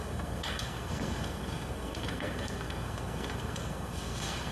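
Small, irregular clicks and ticks from a lock nut and washer being threaded and turned by hand onto a rooftop tent's mounting bolt.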